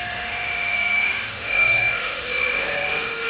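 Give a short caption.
Electric RC foam airplane in flight: the BM2410-12 brushless outrunner motor and 12x6 propeller give a steady whine.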